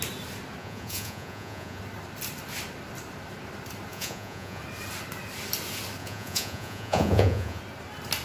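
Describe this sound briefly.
A butcher's knife clicking and tapping against a granite countertop while cutting up a chicken.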